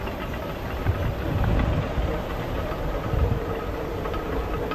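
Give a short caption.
Traditional Nepali village water mill running: a steady low rumble with a fast, uneven clatter of small knocks.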